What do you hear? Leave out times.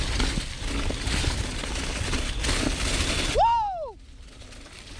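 Mountain bike rolling fast down a leaf-covered dirt trail: wind buffets the handlebar-mounted camera's microphone, and tyres and frame rattle and jolt over the ground.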